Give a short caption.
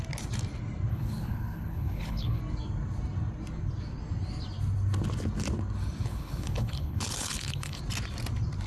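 Pokémon card booster-pack foil wrappers being torn open and crinkled, and cards being handled: irregular rustling and small clicks.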